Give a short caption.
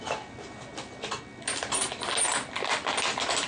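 Packaging rustling and small metal bike parts clinking as they are unpacked by hand from a cardboard box, in irregular bursts of clicks and crackle.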